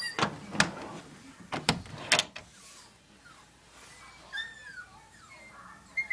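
A few sharp knocks and rattles, then faint high, wavering whines from a small dog.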